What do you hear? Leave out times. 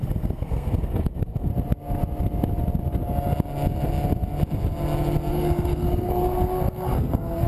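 Mazda MX-5's four-cylinder engine pulling hard on track.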